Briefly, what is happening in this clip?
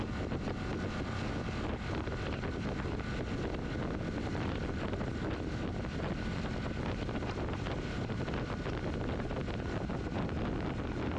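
1982 Yamaha XS400's parallel-twin engine running at road speed, under heavy wind buffeting on the microphone.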